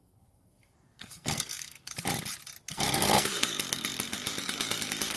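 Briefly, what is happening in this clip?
Echo two-stroke string trimmer engine being pull-started after priming. A couple of pulls on the starter rope.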